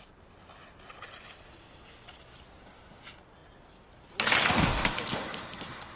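A freeskier crash-landing: about four and a half seconds in, skis and body slam down onto snow and concrete in one loud, scraping impact that fades over about a second as he slides to a stop. Before it there are only a few faint scrapes of skis on snow.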